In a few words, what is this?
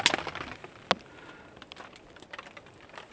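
rain on tent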